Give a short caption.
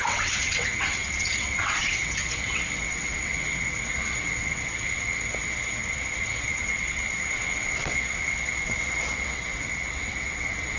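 Steady high-pitched trilling of night insects at two constant pitches.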